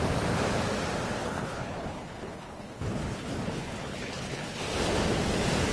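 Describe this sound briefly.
Rough surf breaking and washing on a shingle beach, with strong wind buffeting the microphone.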